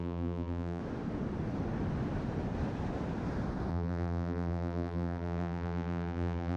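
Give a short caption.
Steady rush of surf with wind buffeting the microphone, loud and unbroken.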